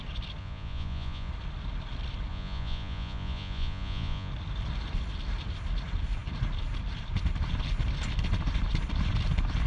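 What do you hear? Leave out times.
Wind rushing over an action camera's microphone on a road bike descending at speed.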